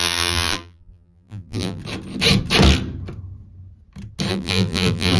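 A Ryobi cordless drill runs steadily for about a second boring a pilot hole in the wall, then stops. After a pause, a Ryobi impact driver drives screws through a metal towel-bar bracket in two spells of short, rapid hammering.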